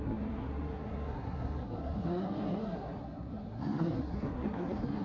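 Road-vehicle noise: a steady low hum, with noise swelling and fading twice.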